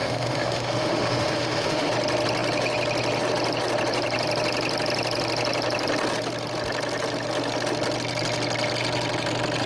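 Drill press running, its bit cutting into a metal pipe fitting to enlarge a hole: a steady motor hum under the rasp of the cut, which gets quieter about six and a half seconds in.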